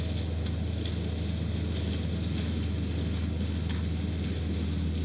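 Takeuchi TL130 compact track loader running steadily with its brush mulcher head spinning: a constant low machine hum with a noisy hiss over it and scattered light ticks.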